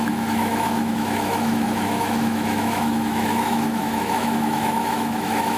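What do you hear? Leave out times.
Predom Polar Westa-85 front-loading washing machine running through its BIO wash programme: a steady mechanical hum with a constant whine.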